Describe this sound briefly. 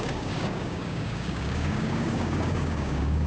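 2017 Toyota Tacoma pickup driving through a muddy creek crossing: water splashing and sloshing around the tyres over a steady engine hum. It grows louder as the truck comes close.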